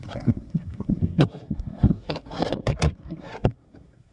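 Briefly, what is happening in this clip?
Muffled underwater water noise from a camera held below the surface.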